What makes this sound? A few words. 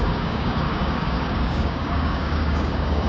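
traffic noise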